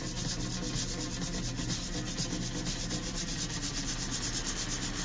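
Granular seasoning rattling in a clear plastic shaker, shaken rapidly and evenly throughout.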